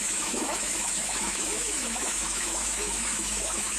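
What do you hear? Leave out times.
Steady rush and trickle of running water at a koi pond.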